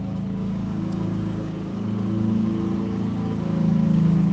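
An engine running steadily outside, a low drone that swells and is loudest about four seconds in.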